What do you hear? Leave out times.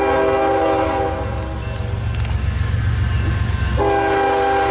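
Norfolk Southern freight locomotive's multi-chime air horn sounding the grade-crossing signal, long, long, short, long, as the train approaches. The low, steady rumble of its diesel engines runs underneath.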